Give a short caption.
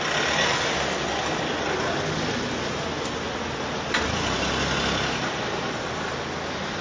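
Steady road traffic noise.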